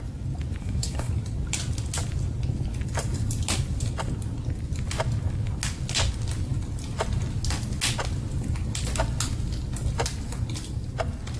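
Crackling log fire: irregular sharp pops and snaps, a few a second, over a steady low rumble.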